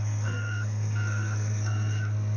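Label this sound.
travel alarm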